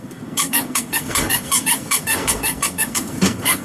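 A rapid run of short, high squeaks, about six a second, each bending down slightly in pitch, like something being rubbed or squeezed back and forth.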